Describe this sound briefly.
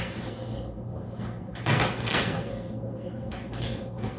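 Garlic cloves being crushed under the flat of a wide chef's knife on a cutting board.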